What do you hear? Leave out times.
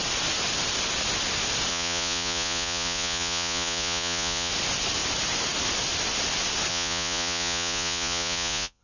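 Pigeon pressure cooker whistling.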